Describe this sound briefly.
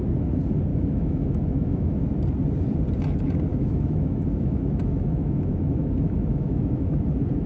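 Steady cabin noise of an Airbus A321neo in its climb after takeoff: the deep, even rumble of its Pratt & Whitney PW1100G geared turbofans and the air rushing past the fuselage, with a faint steady whine above it.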